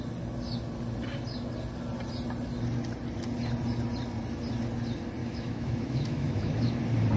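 Steady low hum of an engine running, with short high chirps repeating about once a second.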